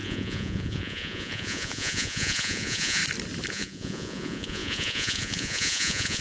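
Strong wind buffeting the microphone in a snowstorm, low and gusty, with two swells of hissing snow as skis push through deep powder.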